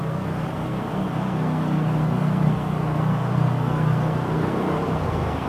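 Steady low machine hum with a rushing noise over it, swelling slightly in the middle.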